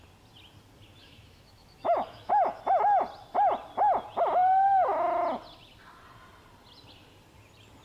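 Barred-owl hooting done as a turkey locator call: about five short rising-and-falling hoots, then a longer drawn-out final hoot that trails off downward. It is meant to make a gobbler shock-gobble and give away his position.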